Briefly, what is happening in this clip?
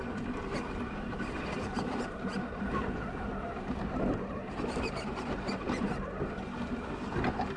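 Scale RC crawler's electric motor and gears whining steadily, heard close up from on board, with scattered clicks and crunches of the tyres on the dirt and rocks.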